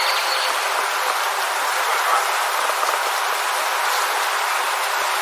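Steady, even buzzing of many bees, with a short high bird note right at the start.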